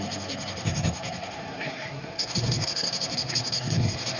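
Red coloured pencil scratching on paper in quick back-and-forth shading strokes. It stops briefly about a third of the way in, then resumes. A few soft low thumps come in between.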